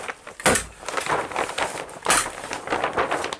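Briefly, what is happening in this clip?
Clear 6 mil polyethylene vapour-barrier sheeting crinkling and rustling as it is pulled and folded up against ceiling joists.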